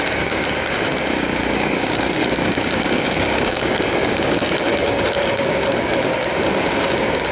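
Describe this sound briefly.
Buell 1125R sport bike's V-twin engine and wind noise while riding.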